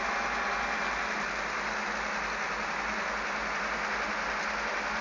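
Engines of heavy work machinery running steadily, an even drone with no sudden knocks or changes.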